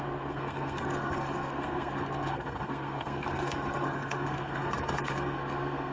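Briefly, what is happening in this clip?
Typing on a computer keyboard: irregular key clicks.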